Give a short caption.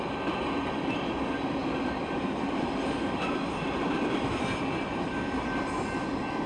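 Train cars rolling past at a road crossing: a loud, steady rumble and clatter of wheels on rail, with thin steady high tones above it.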